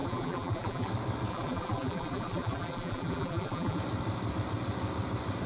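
A steady low mechanical hum with no other event standing out.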